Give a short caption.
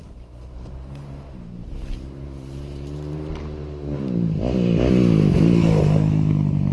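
Dirt bike engine revving hard as the rider accelerates.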